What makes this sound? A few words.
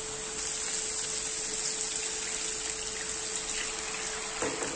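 frying pan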